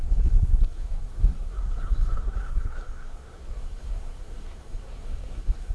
Ambient sound of birds, dogs, and wind recorded at Hickory Hill Park in Iowa City. Recorded on H4n Pro.
Johnson County, Iowa, United States, 23 January 2022